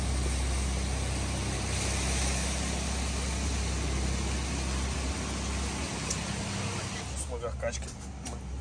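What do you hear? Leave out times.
Strong wind and rushing sea spray over a steady low engine drone, heard out on a motor yacht's open deck in heavy weather.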